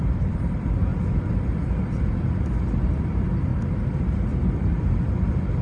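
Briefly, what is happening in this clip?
Steady engine and airflow noise in the cabin of an Airbus A320 on final approach, a constant deep rush with no touchdown thump.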